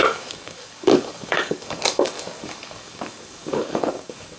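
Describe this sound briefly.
Irish Water Spaniel puppy playing with toys and a plastic bottle: irregular bouts of scuffling, chewing and crinkling noises, broken by short pauses.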